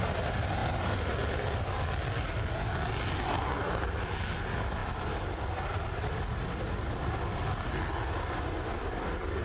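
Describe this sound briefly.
F-16 fighter jets' Pratt & Whitney F100 turbofan engines running at high power on the runway.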